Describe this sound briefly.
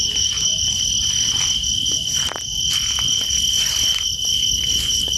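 Crickets and other insects chirring steadily in a high tone, with a pulsing trill above it, and scattered short clicks and rustles.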